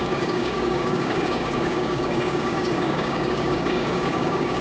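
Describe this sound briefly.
Saltwater aquarium's circulation pump and filtration running: a steady sound of moving water with a constant hum.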